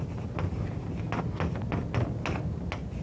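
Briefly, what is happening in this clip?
Chalk writing on a blackboard.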